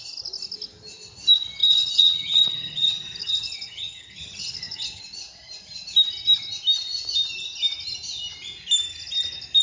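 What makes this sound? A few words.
bird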